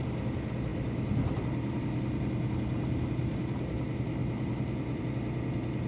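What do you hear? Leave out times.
Mercedes-Benz Citaro city bus's diesel engine idling steadily, with a steady high whine alongside it.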